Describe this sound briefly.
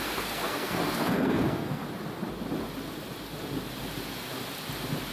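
Torrential storm rain and floodwater rushing through a street.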